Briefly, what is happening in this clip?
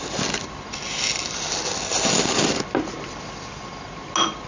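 Soft brush bristles stroked close across the microphone: two long swishing strokes.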